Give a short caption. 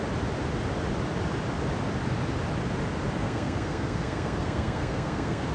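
Mountain river flowing, a steady rush of water.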